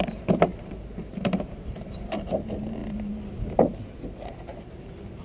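Clear plastic cover sheet being pried up with a hive tool and peeled off the top bars of a bee nucleus hive: a run of crackles and clicks, the sharpest about three and a half seconds in. A faint steady hum of the bees sets in about one and a half seconds in.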